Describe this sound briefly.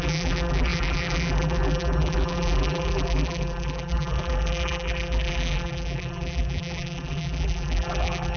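Intermodal freight train rolling past on a mountain grade: a steady, heavy low rumble of wheels on rail, with a faint steady hum above it.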